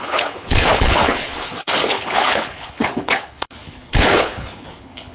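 Sudden loud bangs of a staged fight: two hits close together a little over half a second in, smaller knocks and scuffling between, and another loud bang near the end.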